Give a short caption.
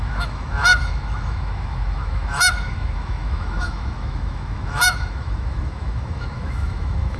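Geese honking.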